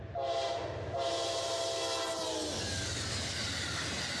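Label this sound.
train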